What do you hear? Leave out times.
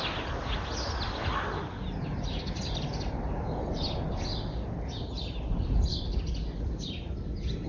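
Small birds chirping, many short separate calls one after another, over a steady low outdoor rumble.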